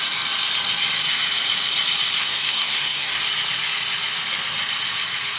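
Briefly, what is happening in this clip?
HO scale model well cars with metal wheels rolling past on track, their wheels clattering and rattling steadily on the rails.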